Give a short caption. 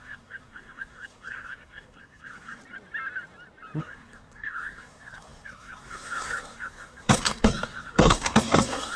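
A flock of white-fronted geese calling in rapid, overlapping honks that get louder.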